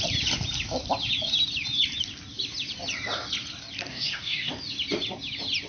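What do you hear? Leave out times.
Chickens clucking while chicks peep in a steady stream of short, high, falling peeps.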